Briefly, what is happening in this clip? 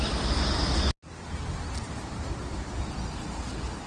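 Outdoor ambience.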